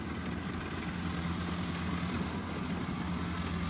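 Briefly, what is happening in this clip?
Kubota rice combine harvester's diesel engine running steadily while it cuts and threshes rice, a constant low hum with machinery noise over it.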